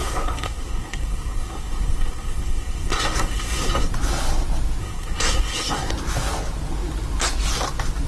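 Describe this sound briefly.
Paper pages of a guidebook being handled and turned: a series of irregular short rustles.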